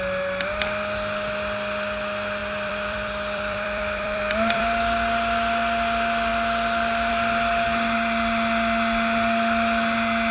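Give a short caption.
Handheld rechargeable bladeless fan running, a steady motor whine over a rush of air. It is clicked up through its speeds.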